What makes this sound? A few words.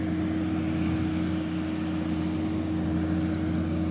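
skid steer engine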